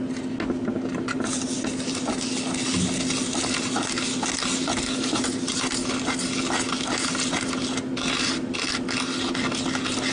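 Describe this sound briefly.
Small plastic spoon stirring and scraping candy powder and syrup in a plastic tray.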